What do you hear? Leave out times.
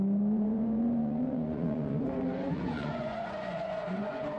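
Nissan 350Z's V6 engine heard from inside the cabin, revving hard from a standing start, its pitch climbing and dropping again and again with gear changes and throttle lifts.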